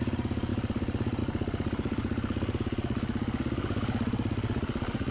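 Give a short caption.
Gas Gas 350 dirt bike's single-cylinder four-stroke engine running at low revs on a rough trail.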